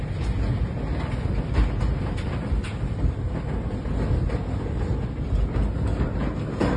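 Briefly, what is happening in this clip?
Tornado winds passing close by: a loud, continuous rush of wind buffeting the microphone, heaviest in the low end, with scattered knocks of flying debris.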